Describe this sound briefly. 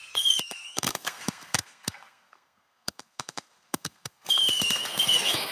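Aerial fireworks display bursting and crackling: a dense, continuous run of pops and crackles over a steady rushing hiss.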